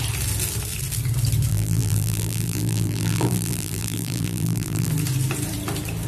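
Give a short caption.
Wooden spatula stirring chilies and garlic around in salted water in a non-stick frying pan, scraping lightly over the pan's bottom, over a low steady hum. The stirring dissolves the salt before the liquid comes to the boil.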